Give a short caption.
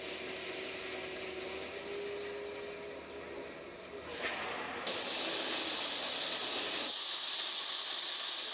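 Rocket launch heard from right beside the pad.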